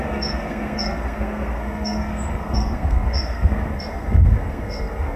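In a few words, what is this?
wind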